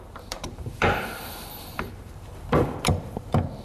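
Knocks and clicks of a hand tool prying rubber spark plug tube grommets out of a Honda J-series valve cover on a metal workbench. Light clicks early on, then four sharper knocks in the second half.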